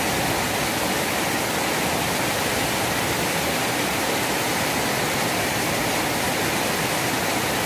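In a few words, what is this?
waterfall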